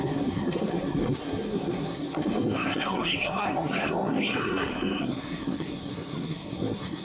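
Outboard motor of an inflatable rescue boat running at speed out on the river, heard faintly under wind buffeting the microphone. Indistinct voices come through about two and a half to four and a half seconds in.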